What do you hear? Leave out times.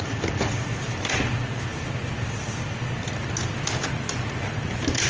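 Plastic clicks and knocks from a robot vacuum's bumper being handled and pressed onto the chassis: a scattered run of sharp clicks.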